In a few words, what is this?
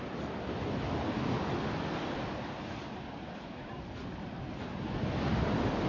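sea waves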